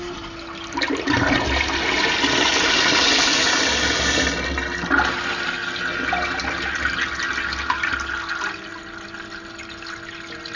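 A flush toilet being flushed: a rush of water starts about a second in and is loudest for the next few seconds. A single sharp knock comes about five seconds in, then the water runs on more quietly and dies down about eight seconds in.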